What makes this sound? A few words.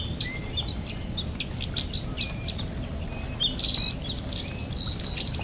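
songbird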